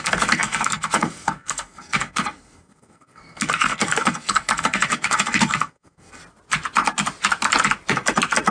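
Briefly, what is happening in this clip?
Fast typing on a computer keyboard.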